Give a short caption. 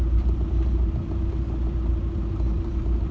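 An off-road 4x4 running steadily, heard from inside the vehicle: a constant engine hum over a low rumble of drivetrain and tyres.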